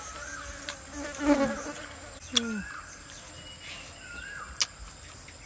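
Steady, high-pitched drone of insects, with a few short murmurs of a voice and some clicks over it.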